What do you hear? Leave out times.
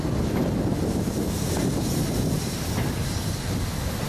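Freight train of steel coal hopper wagons rolling past: a steady rumble of wheels on the rails.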